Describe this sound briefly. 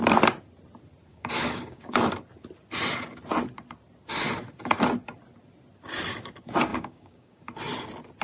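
A pointed scribing tool scratching straight lines into a small black square plate.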